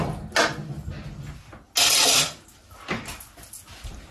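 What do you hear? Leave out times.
Metal spoon clinking and scraping against a metal cooking pot as seasoned meat and vegetables are stirred: many short, irregular knocks.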